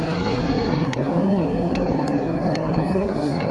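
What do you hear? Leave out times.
Steady cockpit noise of an Airbus A380 in flight: even rushing air and ventilation hum on the flight deck, with a thin high tone and a few faint clicks.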